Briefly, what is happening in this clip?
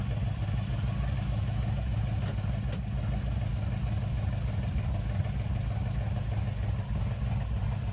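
1965 Ford Mustang's K-Code HiPo 289 V8 idling steadily through its Arvinode dual exhaust, a deep even rumble.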